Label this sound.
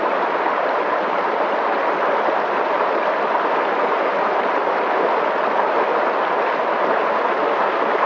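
flowing water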